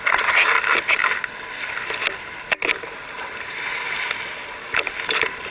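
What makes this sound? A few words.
jet ski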